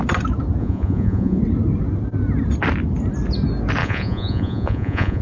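Footsteps at a slow walking pace over wind rumbling on the microphone, with a few faint bird chirps near the middle.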